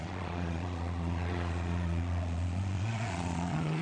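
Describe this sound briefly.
Performance car engines accelerating hard, one pull after another, the engine note climbing in pitch several times over.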